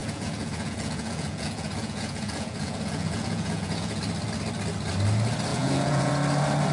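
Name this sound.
car engine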